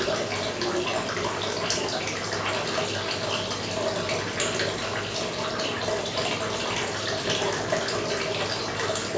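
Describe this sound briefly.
Small garden water feature: water spilling from clay pots into a shallow pool, a steady trickle and splash dotted with many small drips.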